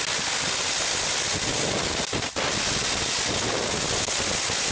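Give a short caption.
Fiber laser cutting machine cutting copper sheet.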